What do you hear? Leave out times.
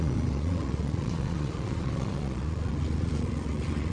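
Motorcycle engine running under way, with wind and road noise from the rider's seat, beside heavy truck traffic.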